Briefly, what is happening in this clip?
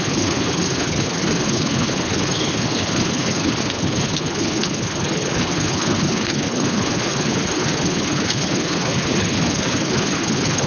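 Steady outdoor rushing noise with a constant high hiss above it. Now and then come faint, sharp clicks and snaps from a branch being worked by hand with a small blade.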